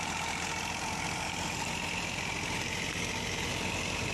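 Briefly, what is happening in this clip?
Farm tractor engine running steadily, driving a wheat thresher, blended with the thresher's own running noise as wheat is fed through it.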